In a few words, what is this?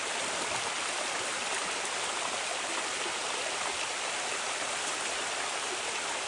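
creek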